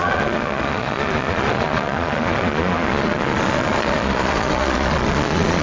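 Steady traffic noise, with faint voices talking in the background near the start and a single light click about three and a half seconds in.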